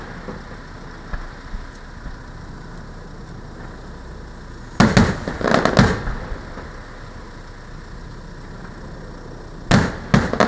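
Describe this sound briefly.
Fireworks display.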